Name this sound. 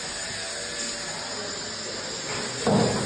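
knock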